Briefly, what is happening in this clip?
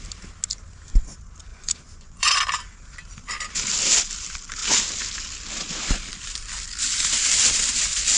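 Irregular crunching and scraping noises with a few sharp knocks.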